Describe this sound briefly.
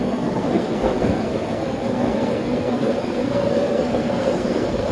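Interior noise of an MTR C-train running.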